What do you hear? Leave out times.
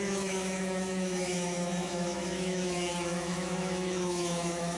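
48cc racing scooter engines running at high revs.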